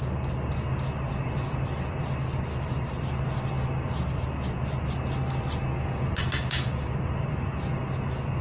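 Paintbrush scrubbing back and forth on watercolour paper in quick, even strokes, about four or five a second. The strokes stop about five seconds in, a quick cluster of three sharp clicks follows, and the strokes resume near the end, over a steady low hum.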